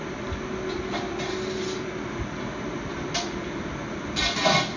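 Fried chicken being torn and eaten by hand: a few short crisp crunching and rustling noises, the loudest just before the end, over a steady low hum.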